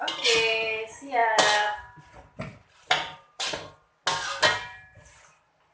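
A metal spatula scraping and clanking against a metal wok while stir-frying, with about six sharp knocks that each ring briefly. It dies away about five and a half seconds in.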